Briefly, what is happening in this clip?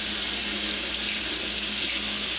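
Kitchen faucet running steadily into a sink as pieces of brined salmon are rinsed by hand under the stream.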